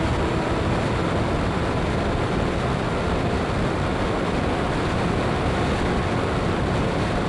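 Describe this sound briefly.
Steady wind rush over an RC airplane in flight, mixed with the whine of its electric motor and propeller. The motor's pitch drifts a little as it flies.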